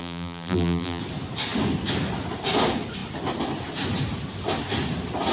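Vehicles driving off a car ferry, with a string of irregular thumps and clanks, about one a second, as their wheels cross the steel ramp joints, over a low traffic rumble.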